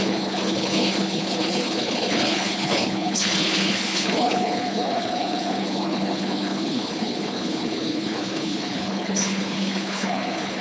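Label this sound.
packaging machine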